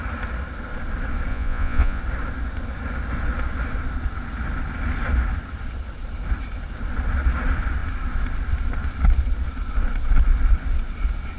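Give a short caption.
Wind buffeting an action camera's microphone over the rumble and rattle of mountain-bike tyres on a rocky trail during a fast descent.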